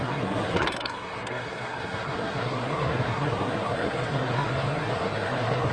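Steady noise of a Cessna Citation business jet heard in the cockpit during the landing roll: its jet engines humming with rushing air and rumble. About half a second in there is a short crackle, after which the deep rumble drops for a moment before building back.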